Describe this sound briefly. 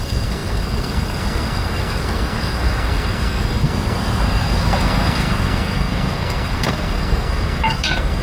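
Steady rumble of passing road traffic, with a hiss from a steel pan of vegetables simmering over a burner.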